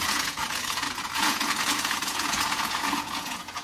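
A small machine running with a fast, continuous clatter of fine ticks, fading out near the end.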